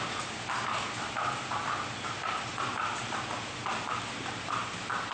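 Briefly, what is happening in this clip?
Hooves of a Peruvian horse striking a concrete aisle as it is led at a walk.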